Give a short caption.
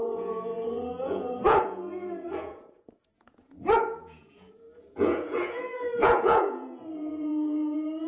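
White Shepherd dog barking and howling: two long, drawn-out howls, with single sharp barks and a quick run of barks between them.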